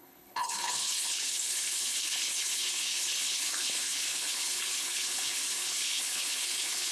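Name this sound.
frying onions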